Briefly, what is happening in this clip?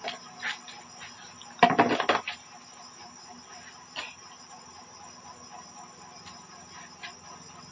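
Steady chorus of crickets trilling.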